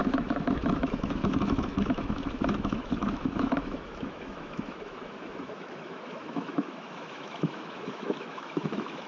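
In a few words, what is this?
bucket sloshing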